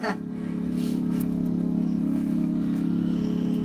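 An engine running steadily: a constant low hum with a fast, even pulse.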